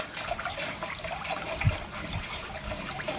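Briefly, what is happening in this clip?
Water running and splashing, with small clicks and knocks throughout.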